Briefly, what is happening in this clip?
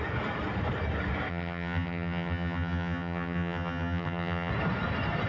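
Passenger coaches of a departing Pakistan Railways train rolling past at close range: steady loud noise of wheels running on the rails.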